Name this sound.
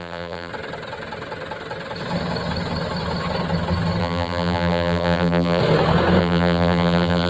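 dump truck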